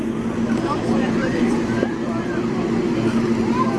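Crowd voices chattering over a steady low hum from an idling train.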